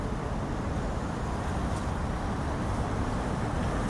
Nihonbashi - Thunder Upon the Bridge
“Just as the city prospers, one hears the feet of people and horses beating like thunder upon the bridge.” – Miura Joshin
We tend to assume that urban soundscapes have gotten louder over time, which makes the area of Nihonbashi an interesting case study that demonstrates how this may not always be the case: The bridge of Nihonbashi has historically been described as unbearably noisy, but today is actually one of the quieter urban areas that I visited along the Tōkaidō, despite its continued role as the official literal centre of Tōkyō. Modern shoes make a much softer and duller sound than the wooden sandals that were popular in Miura Joshin’s time, and horses are obviously far less common. What’s more, the bridge itself is no longer wooden but is instead made of a sturdier and much less resonant stone material. However, a thunderous sound does pervade to this day: that of the constant drone of traffic which I would find hardly ever ceased during the 500+km journey that lay before me.
Tōkyō-to, Japan, 10 March 2015